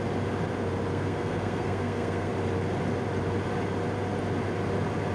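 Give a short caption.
John Deere 7800 tractor's six-cylinder diesel engine running steadily, heard from inside the cab, with a constant hum of engine tones over a hiss.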